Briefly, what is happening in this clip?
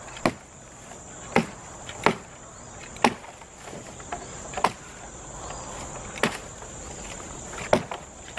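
Small axe head of a survival multi-tool chopping side branches off a fallen log.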